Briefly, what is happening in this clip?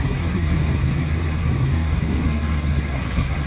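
Car engines idling at low revs, a steady hum whose pitch dips and wanders a little.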